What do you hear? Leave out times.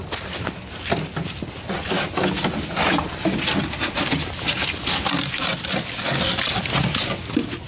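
Horses eating hay up close: a steady run of crisp crunching and rustling as they chew and nose through the hay.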